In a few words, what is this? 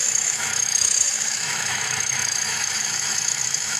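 wood lathe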